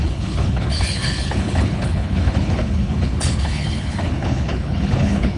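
Freight train boxcars rolling past close by with a steady low rumble of wheels on rail. A brief faint high wheel squeal comes about a second in, and a sharp clank about three and a half seconds in.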